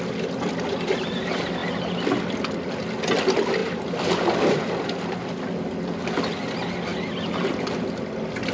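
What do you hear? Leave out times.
Yamaha 300 outboard motor idling steadily, with wind on the microphone.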